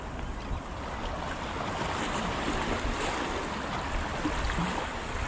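Small sea waves washing and splashing against the boulders of a rock jetty, a steady wash with wind rumbling on the microphone.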